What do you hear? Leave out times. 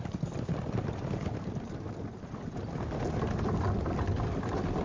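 Horse-drawn carts galloping past over a dirt street: a dense clatter of hooves and the rumble of spoked wooden wheels.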